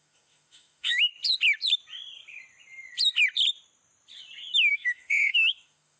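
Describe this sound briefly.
Black-breasted oriental magpie-robin (kacer dada hitam) singing.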